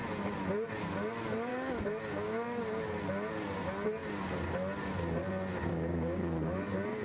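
Lynx RS snocross race sled's two-stroke engine heard from on board at race pace, its revs rising and falling over and over, with a steady hiss.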